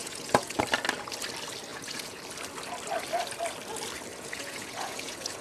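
Steady trickle of running water, with a few sharp clicks in the first second.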